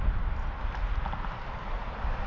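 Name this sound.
road traffic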